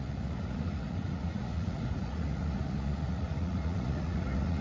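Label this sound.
motorcycle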